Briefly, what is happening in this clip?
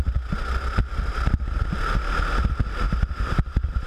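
Go-kart engine running at speed around a track, its note holding fairly steady while swelling and easing. Heavy wind buffeting and vibration on the microphone.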